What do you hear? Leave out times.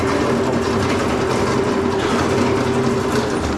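Electric drain-cleaning spiral machine running steadily, turning the cleaning spiral in the drain pipe: a constant motor hum with a few brief knocks.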